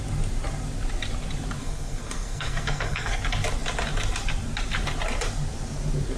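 Computer keyboard being typed on: a quick run of key clicks, starting about half a second in and thickest in the middle, over a low steady hum.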